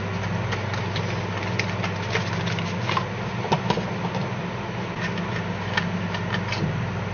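Steady low hum of a room fan, with scattered light clicks and rustles from a small cardboard earbuds box being opened and handled.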